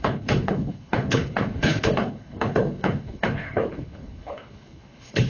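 Heavy meat cleaver chopping through beef bone on a wooden chopping block: rapid sharp blows, about three to four a second, easing off briefly before two loud strikes near the end.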